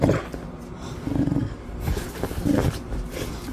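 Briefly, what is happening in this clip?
A boxer dog growling playfully in several short, low grumbles, with a rope toy in its mouth.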